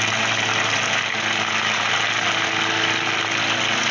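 Breaded perch deep-frying in hot oil in a cast-iron pot: a steady sizzle of bubbling oil, with a low steady hum underneath.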